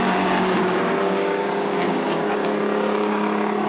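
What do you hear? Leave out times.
Engines of several racing semi-truck tractors running together on a dirt oval, a steady sound of overlapping engine tones.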